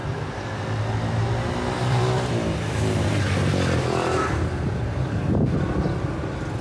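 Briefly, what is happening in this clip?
Street traffic: a motor vehicle passes with its engine note rising and falling.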